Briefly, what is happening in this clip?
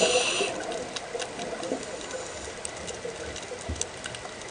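A diver's scuba regulator breathing underwater.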